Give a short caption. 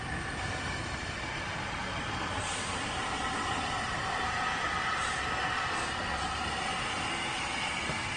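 LNWR Coal Tank No. 1054, a small 0-6-2 steam tank engine, running light past at low speed. A high, multi-toned metallic squeal from its wheels on the curving track is loudest as it passes closest, with a few clicks over the rail joints.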